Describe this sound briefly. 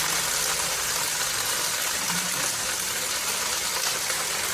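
Climbing perch frying in hot oil in a pan: a steady sizzling hiss that slowly fades.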